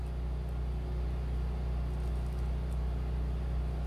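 A steady low hum under a faint, even hiss.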